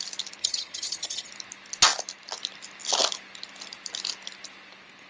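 A foil trading-card pack wrapper crinkling and tearing as it is ripped open, with a sharp snap about two seconds in.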